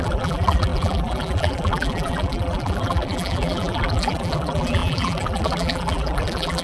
The sound of a stream flowing out of a spring near Voronino is heard. You can also hear the singing of birds and cars passing nearby.
Recorded on Zoom H2n
Центральный федеральный округ, Россия, 25 April 2021, 19:26